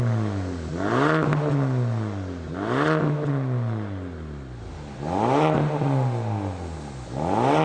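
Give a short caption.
Ford Focus ST Mk4 wagon's exhaust, through an Fi Exhaust valvetronic cat-back with the valves open, as the engine is revved at standstill. There are about seven quick blips, each rising sharply in pitch and falling back.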